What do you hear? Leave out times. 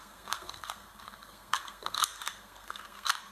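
3x3 Rubik's cube layers turned by hand.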